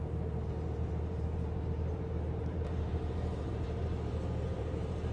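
Kenya Railways commuter train rolling past on the tracks: a steady low rumble with a droning hum.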